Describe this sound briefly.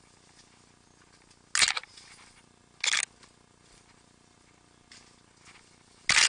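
Short, sharp knocks against near silence.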